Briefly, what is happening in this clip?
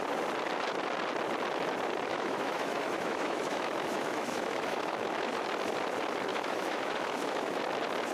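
Steady rushing noise of wind and water passing a paddle steamer under way at sea, heard from its deck.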